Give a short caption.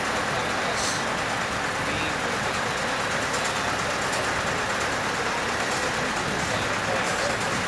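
Steady engine noise from the heavy haulage equipment moving the steel bridge span, with indistinct voices in the background.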